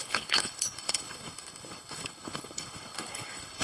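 Small stones clicking together and loose dirt scraping under a hand digging in a rocky soil pocket, with a couple of sharp clicks about half a second in and light scratching after.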